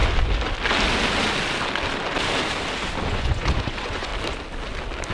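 Polyethylene tarp rustling and crackling as it is handled, densest in the first half.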